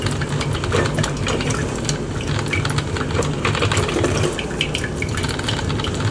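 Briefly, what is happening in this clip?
Mainstays 12-cup drip coffee maker brewing: a steady run of small crackles and drips as hot water passes through and coffee collects in the glass carafe.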